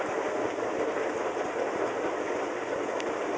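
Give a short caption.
Steady rushing background noise, even in level throughout.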